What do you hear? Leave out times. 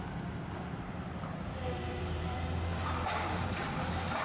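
A hydraulic excavator with a demolition jaw attachment crushing a concrete building. The diesel engine hums steadily under crunching and grinding of breaking concrete, with several sharp cracks and knocks of debris breaking off and falling; the loudest two come close together late on.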